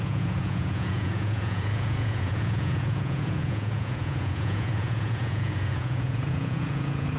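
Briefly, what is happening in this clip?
Steady low drone of a vehicle engine running, under the even hiss of heavy rain pouring onto a flooded road, heard from an open-sided vehicle.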